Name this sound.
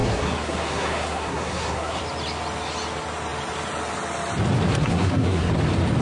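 bus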